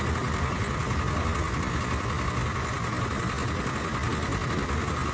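Diesel engine of a Swaraj 744 tractor running steadily, heard from the driver's seat.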